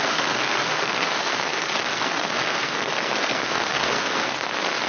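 Heavy rain falling steadily on the camp awning and the bush around it, an even hiss with no breaks.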